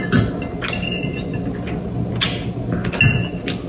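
Metal fork clinking and scraping against a ceramic dinner plate: about seven separate light clinks spread over the few seconds, some ringing briefly, as food is gathered from the plate.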